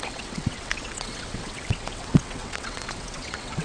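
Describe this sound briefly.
Light rain falling on still water.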